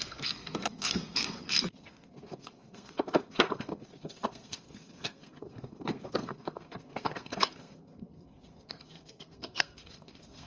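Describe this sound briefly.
Metal parts of a Husqvarna WR125 two-stroke engine's top end being handled: sharp clicks and light scrapes as the cylinder is worked up off its studs and the piston is handled.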